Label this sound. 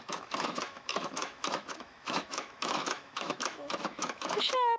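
spinning toy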